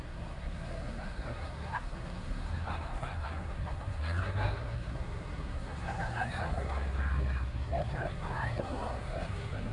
Guangming Rd., Beitou - in the roadside
Standing on the roadside, In front of a convenience store, Binaural recordings, People coming and going, Sony PCM D50 + Soundman OKM II
Beitou District, Taipei City, Taiwan